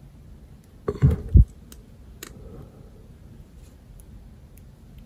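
A few faint clicks, with a soft knock about one and a half seconds in and one more click shortly after, as gloved fingers turn the crown of a Casio MRG-G1000 watch to set its timer.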